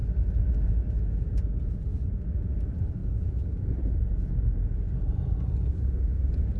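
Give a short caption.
Car driving slowly along a narrow concrete lane, a steady low rumble of engine and tyres.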